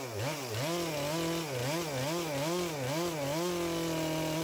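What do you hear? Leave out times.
Stihl MS 462 two-stroke chainsaw with a 25-inch bar ripping lengthwise through a dried Manchurian walnut log, running under load without a break. The engine pitch wavers constantly as the chain bites and dips briefly several times.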